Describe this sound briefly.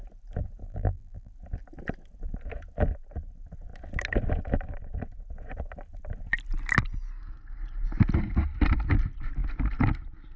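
Lake water gurgling and sloshing around an action camera dipped below the surface, muffled, with irregular knocks and splashes throughout.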